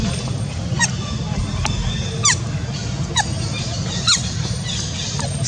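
A run of short, high animal calls, each falling steeply in pitch, repeated about once a second, over a steady low background hum.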